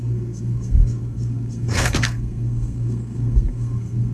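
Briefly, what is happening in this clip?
Felt-tip colouring marker stroking on cardstock in short flicking strokes: many faint scratchy ticks.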